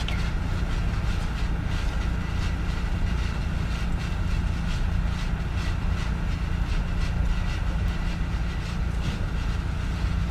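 Steady low outdoor rumble with a hiss above it, even throughout with no distinct event.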